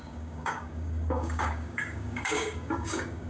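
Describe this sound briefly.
Wooden spatula scraping and knocking against a stainless steel pan and mixer-grinder jar as sautéed onions and chillies are pushed in: a run of sharp clinks and taps, some with a short metallic ring.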